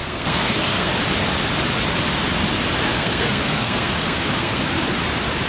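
Havasu Creek rushing over a small cascade: a steady, even hiss of water, which gets louder suddenly about half a second in.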